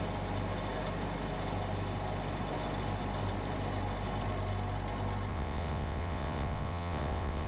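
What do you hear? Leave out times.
Diesel engine of a backhoe running steadily as the machine is driven, heard up close from the hood next to the exhaust stack.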